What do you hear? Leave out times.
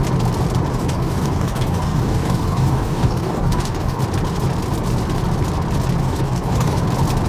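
Steady low rumble of tyres on a wet highway from a 2023 Tesla Model Y, an electric car with no engine note, with the hiss of rain over it.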